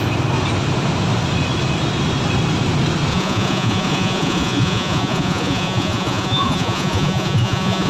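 Steady din of dense, slow-moving traffic: many motorbike and scooter engines running at once, with some cars, packed close together in a jam.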